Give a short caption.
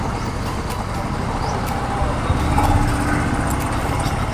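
Royal Enfield Thunderbird 350X's single-cylinder engine running at low speed in slow street traffic.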